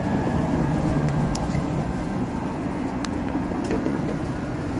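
Steady low rumble with a faint hum and a few light clicks.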